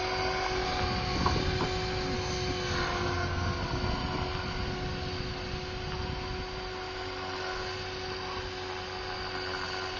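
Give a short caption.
Align T-Rex 500 flybarless electric RC helicopter in flight: a steady whine from its electric motor and rotor.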